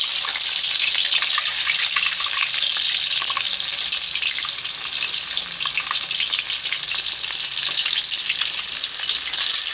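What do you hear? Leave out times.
Pieces of fish deep-frying in hot oil in a wok, the oil crackling and spitting.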